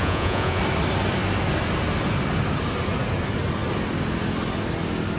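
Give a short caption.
Twin jet engines of a Boeing 737 airliner at takeoff thrust during its takeoff roll.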